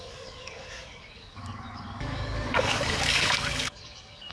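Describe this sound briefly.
Water splashing and dripping as a wet cast net is hauled in by its rope and lifted out of a shallow river.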